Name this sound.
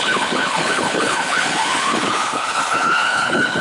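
siren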